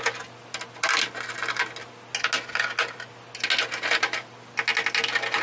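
Screwdriver backing out the small mounting screws of an Oberheim OB-8 voice board: short bursts of light clicking and ticking, about once every second or so.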